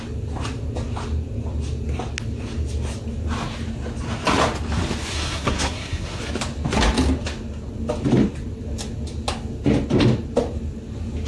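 A few short knocks and clunks, about four of them spread a couple of seconds apart, over a low steady hum.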